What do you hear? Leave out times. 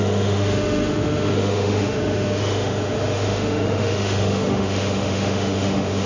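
Motorboat engine running steadily at towing speed, its pitch shifting a few times with the throttle, over a rush of wind and water.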